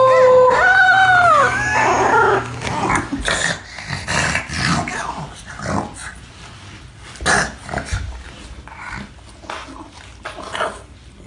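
A woman howls one long, level note, followed by a shorter howl that rises and falls. Then, from about two and a half seconds in, a dog lying on the stairs breathes loudly, with a heavy breath every second or so, quieter than the howls.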